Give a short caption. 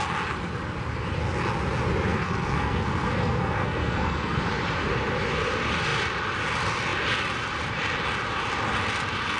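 Military jet engine noise from aircraft on a runway.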